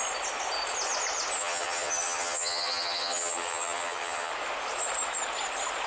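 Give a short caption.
Shallow stream flowing steadily over stones, a constant rushing hiss.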